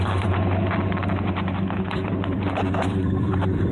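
1969 Buick Electra's V8 idling steadily, a low even hum, with scattered light clicks and scuffs over it.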